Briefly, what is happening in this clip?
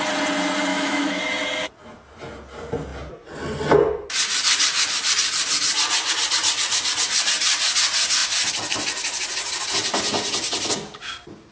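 A drill press running as its bit bores into a wooden board.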